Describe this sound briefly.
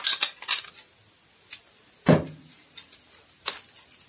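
Spoon spreading mayonnaise over a layered salad in a stainless steel ring mould: scattered scrapes, taps and clicks of the spoon against the metal ring and dish.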